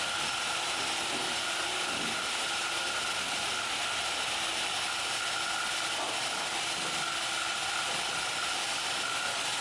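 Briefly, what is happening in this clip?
Power saw cutting 12-foot 2x4 boards into 6-foot lengths, running steadily with a held hum.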